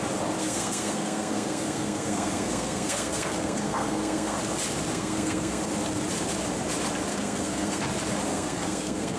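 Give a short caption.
Hino Dutro rotary-plate garbage truck compacting: a steady machine hum from the truck's running engine and hydraulic drive as the rotating packer plate sweeps plastic rubbish bags into the body, with scattered cracks and crunches from the bags and plate.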